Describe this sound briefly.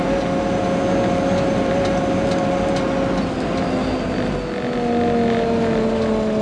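Caterpillar 140G motor grader's six-cylinder diesel engine running steadily under way.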